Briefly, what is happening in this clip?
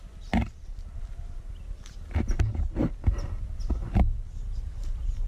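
Wind rumbling on the microphone, with rustling and crackling of leaves and twigs brushed close by, in many short bursts.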